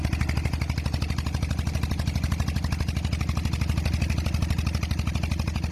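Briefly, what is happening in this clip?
Miniature model engine running steadily, belt-driving a toy flour mill as it grinds flour.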